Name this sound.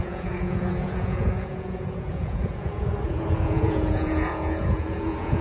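engine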